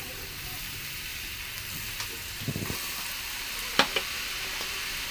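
Rice-flour dough pieces deep-frying in hot oil, a steady sizzle, with a few light spatula knocks against the pan about two and a half and four seconds in.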